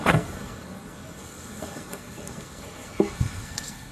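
Metal lid of a dough-sealed biryani pot being pried open with a metal spatula: two sharp metal knocks just after the start, then another knock about three seconds in and a light click near the end.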